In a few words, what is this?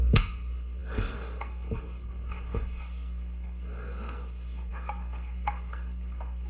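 soldering gun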